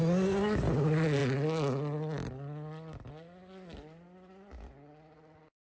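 Ford Fiesta rally car's engine at high revs as the car powers through a corner on snow. The note rises, then fades as the car drives away, with the revs dipping and picking up again several times. The sound cuts off abruptly near the end.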